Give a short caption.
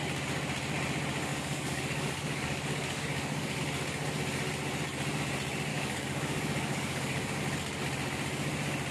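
Band sawmill running with a steady, even drone from its drive while a log is fed through the band blade.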